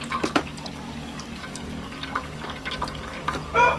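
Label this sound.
rooster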